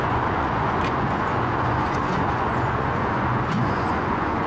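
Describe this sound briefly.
Steady outdoor noise of traffic.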